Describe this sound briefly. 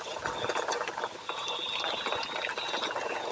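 Bicycle tyres rolling over a wet gravel track: a steady crackle of small stones and wet grit under the wheels.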